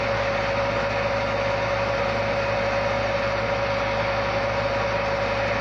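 Steady background hum and hiss of room tone, with one constant mid-pitched tone and nothing else happening.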